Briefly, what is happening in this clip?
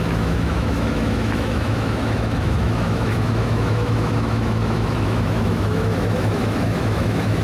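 Road traffic on a city street: a large engine's steady low hum under a haze of traffic noise.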